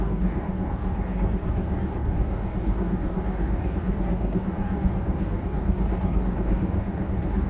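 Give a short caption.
Hino Profia tractor unit's diesel engine running steadily at low revs as the semi-trailer is manoeuvred slowly.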